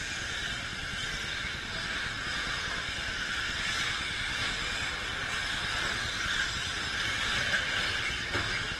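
Several 1/10-scale electric two-wheel-drive short course RC trucks racing, a steady high whine of motors and tyres on dirt, with a faint knock near the end.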